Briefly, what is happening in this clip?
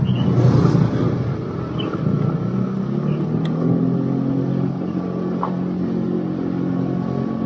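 Motor traffic heard from a moving motorcycle.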